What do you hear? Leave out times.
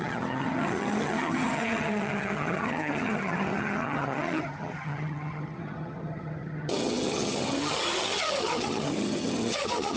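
Nissan Skyline R32 GT-R's RB26 straight-six, enlarged to 2.7 litres with a TD07 turbo, revving up and down repeatedly through a drift, with tyre squeal.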